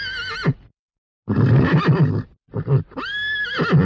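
A horse whinnying: three calls, the first and last high and wavering.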